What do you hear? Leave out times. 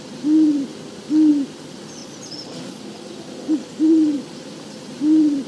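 Great horned owl hooting: low, soft hoots in the species' rhythm.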